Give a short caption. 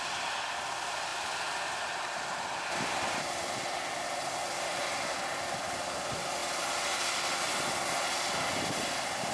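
Claas Lexion 7500 combine harvester at work in barley, unloading on the move beside a John Deere tractor and grain trailer: a loud, steady rush of engine and threshing machinery.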